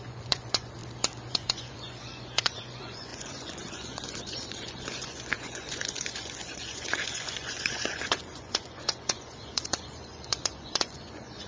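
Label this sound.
water pump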